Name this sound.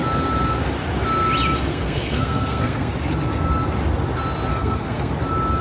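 reversing alarm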